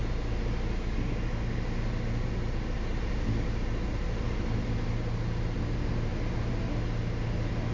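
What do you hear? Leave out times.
Piper PA-28 Archer 180's four-cylinder Lycoming engine and propeller droning steadily in flight.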